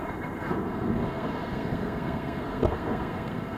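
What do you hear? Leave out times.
Air rushing over the microphone of an FPV aircraft's onboard camera in flight, a steady noisy buffeting.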